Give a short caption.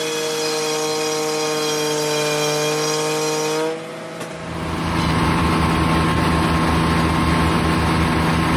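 Frick 00 sawmill's 48-inch carbide-tipped circular saw blade, driven by a three-cylinder Detroit Diesel, running and cutting through a log, sped up to double speed.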